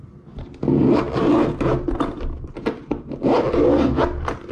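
Zipper of a molded hard-shell carry case being pulled open around its edge, a rasping run in two long pulls with a few small clicks between them.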